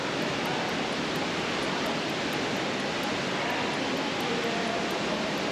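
Waterfall of the Varone gorge: falling water making a loud, steady, even rush.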